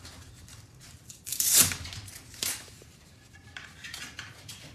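A Velcro strap on a bike wheel stabilizer is ripped open once, a short loud tear about one and a half seconds in. A few light clicks and rustles of handling follow.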